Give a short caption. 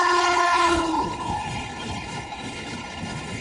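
WAP-5 electric locomotive sounding its horn in long continuous blasts as it approaches at about 150 km/h.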